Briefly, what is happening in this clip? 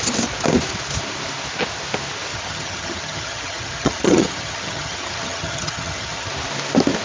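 Hands handling rubber sandal sole pieces and a small plastic bottle on a workbench: a few scattered taps and knocks with quiet handling in between.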